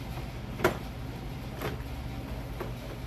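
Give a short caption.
Scattered small clicks and knocks of hands working with tools and small parts during a wiring and light install.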